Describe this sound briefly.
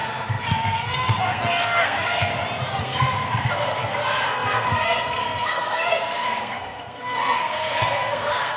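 Basketball dribbled on a hardwood court in a large arena, with players' and spectators' voices throughout.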